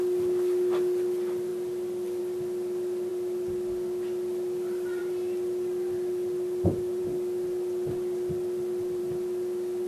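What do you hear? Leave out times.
A steady electrical hum with one strong mid-pitched tone and fainter tones above and below it, typical of aquarium pump equipment.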